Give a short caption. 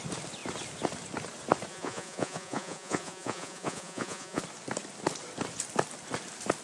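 Footsteps of a person walking briskly behind a trailing bloodhound: a quick, uneven run of soft steps throughout, with a few sharper knocks from the hand-held camera.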